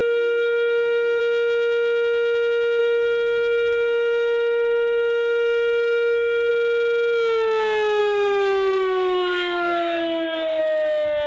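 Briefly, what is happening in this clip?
Federal Fedelcode siren sounding one steady, loud tone.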